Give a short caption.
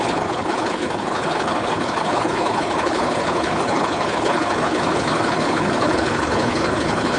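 Boat engine running loudly and steadily.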